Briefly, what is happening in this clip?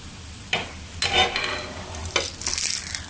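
Flat metal spatula tapping and scraping on a nonstick tawa as it slides under a garlic paratha to lift it.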